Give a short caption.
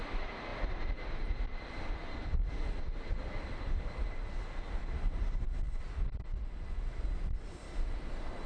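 Twin-engine widebody jet freighter at takeoff thrust, running down the runway and lifting off.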